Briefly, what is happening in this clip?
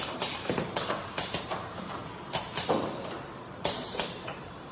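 Automatic rotary cartoning machine for dishwasher-tablet boxes running, with frequent sharp mechanical clacks and knocks coming irregularly and often in quick clusters over a steady machine noise.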